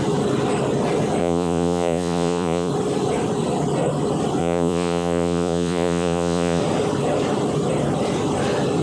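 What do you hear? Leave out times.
Running machinery: a loud, even mechanical drone with a constant hum.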